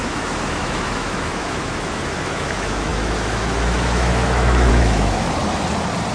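River water rushing steadily through the arches under a brick mill building. About halfway through, a low engine rumble swells, then drops away, as a vehicle passes close by.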